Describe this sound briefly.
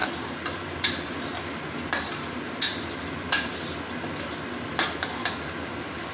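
Metal spatula stirring chili paste in a stainless steel wok, scraping and clinking sharply against the metal at irregular moments, over a steady low rumble.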